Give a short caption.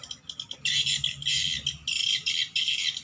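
Swiftlets chirping.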